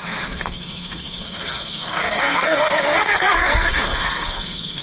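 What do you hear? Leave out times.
Insects chirring, a steady high-pitched drone that runs on.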